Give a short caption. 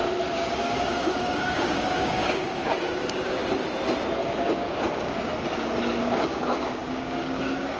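Ichibata Electric Railway 1000 series electric train pulling away.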